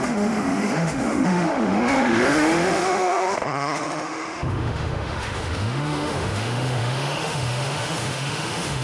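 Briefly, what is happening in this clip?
Rally cars driven flat out on a gravel stage, one after another: engines revving up and down through gear changes, with gravel spraying from the tyres.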